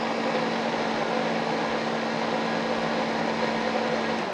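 High-speed countertop blender running steadily, churning a thick raw walnut, kiwi and matcha mousse down with a tamper until no lumps remain. It is switched off near the end and the motor winds down.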